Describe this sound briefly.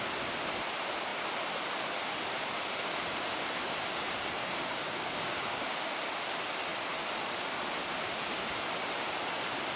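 Steady rush of water from a waterfall running under its ice, an even unbroken noise.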